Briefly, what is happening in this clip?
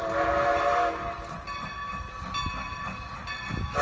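Strasburg Rail Road No. 90, a 2-10-0 Decapod steam locomotive, blowing its steam whistle in four blasts as it pulls its passenger train into the yard: long, long, short, long, the pattern of a grade-crossing signal. Its bell rings steadily throughout, over the low rumble of the train drawing closer.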